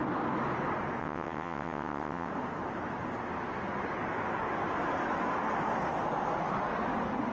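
Traffic noise: a steady rush of passing vehicles that swells about five and a half seconds in and then fades.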